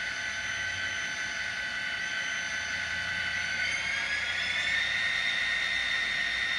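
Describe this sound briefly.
Recorded diesel engine sound from the sound decoder in an N scale EMD SD40-2 model locomotive, played through its tiny speaker. The engine and turbo whine rise in pitch as it notches up.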